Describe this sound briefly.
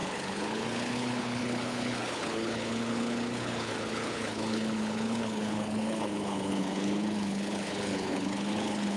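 A lawn mower's small Briggs & Stratton engine runs steadily while cutting through snow.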